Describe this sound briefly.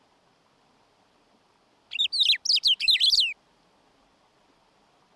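Black-throated saltator (bico-de-pimenta) singing.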